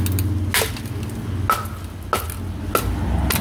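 Wooden baton striking the spine of a thin blade wedged in a split hardwood log, driving it down through the wood. Six sharp knocks, about two-thirds of a second apart.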